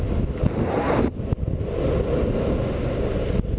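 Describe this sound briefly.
Longboard wheels rolling fast on asphalt: a steady, loud rumbling roar.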